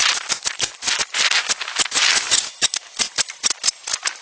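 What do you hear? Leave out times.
Quick, irregular clicks and rattles from screwing together the timber frame of a shed base.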